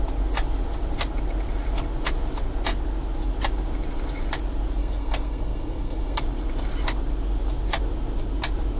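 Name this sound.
push button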